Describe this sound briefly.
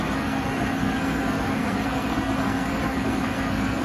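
Steady machine hum with one low, constant tone and an even hiss around it, like a small fan motor running.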